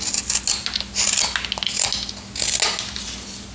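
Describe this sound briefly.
Detail carving knife slicing shavings from a basswood block: a string of short, faint cutting strokes at irregular intervals.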